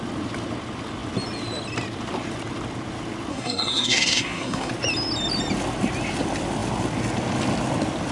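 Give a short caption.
Small motorboat's engine running steadily at low speed, a constant low hum, with its propeller churning water at the stern.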